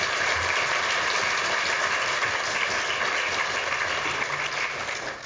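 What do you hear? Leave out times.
Audience applauding steadily.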